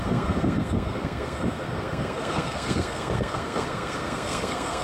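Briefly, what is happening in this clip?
Wind buffeting the camcorder microphone on an open boat, in gusts that rise and fall, over the wash of choppy sea water.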